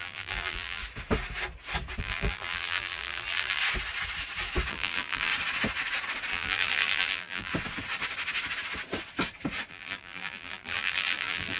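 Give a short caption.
Sponge scrubbing kitchen cabinet doors by hand: fast back-and-forth rubbing strokes with a few short pauses.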